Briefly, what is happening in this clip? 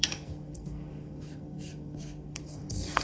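Soft scattered dabbing and rubbing of an ink-blending sponge dabber on paper, with a few light taps.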